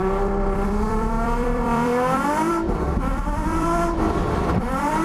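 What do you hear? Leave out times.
Nissan 350Z drift car's engine revving hard.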